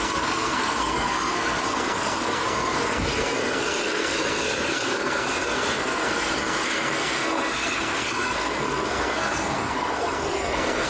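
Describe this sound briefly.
Hand-held hair dryer with a concentrator nozzle running steadily, blowing air through wet hair held on a round brush: an even rush of air with a faint steady motor hum.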